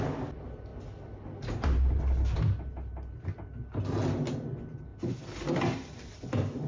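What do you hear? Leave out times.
Household handling sounds: a string of irregular knocks, clicks and clatters, with doors or cupboards opening and closing.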